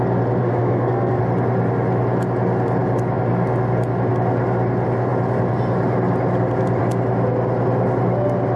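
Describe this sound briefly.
Cruise boat's engine running with a steady low drone, heard on board while under way.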